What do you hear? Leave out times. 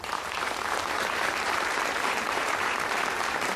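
An audience applauding.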